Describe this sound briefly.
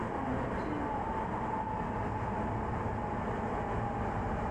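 Sapporo Municipal Subway 9000-series train running between stations, heard on board: a steady heavy rolling rumble under the Hitachi IGBT inverter and traction-motor whine.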